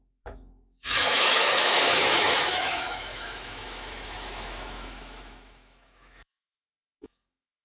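Blended tomato liquid poured into a hot pan of oil-toasted rice, sizzling loudly as it hits and dying away over a few seconds as the liquid cools the pan. The sound cuts off abruptly near the end.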